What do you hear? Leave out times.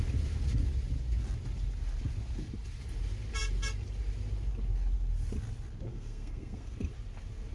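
Car engine and tyre rumble heard inside the cabin while driving up a rough, wet dirt road, rising and falling with the road.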